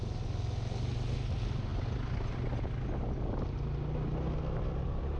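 A small engine running steadily at an even speed, with wind buffeting the microphone; the sound drops out for an instant near the end.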